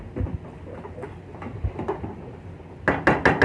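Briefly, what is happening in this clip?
Wooden spatula stirring chicken pieces in an aluminium pan, knocking and scraping against the metal.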